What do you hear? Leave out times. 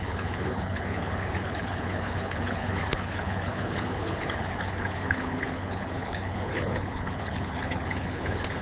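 Raccoons crunching scattered dry feed kernels, a steady crackling patter with a few sharper clicks, over a low steady hum.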